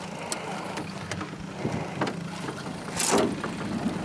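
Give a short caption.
Outboard motor idling with a steady low hum.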